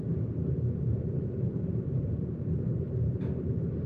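Steady low background hum of room noise. A faint, brief soft sound comes about three and a half seconds in.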